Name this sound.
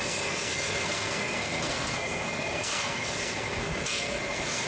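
machinery noise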